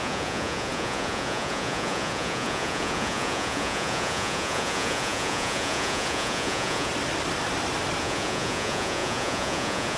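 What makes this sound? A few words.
river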